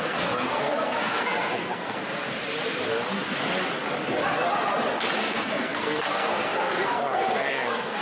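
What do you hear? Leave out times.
Ice hockey game sounds in a rink: voices of players and spectators talking and calling out throughout, with scattered sharp clacks of sticks and the puck against the boards.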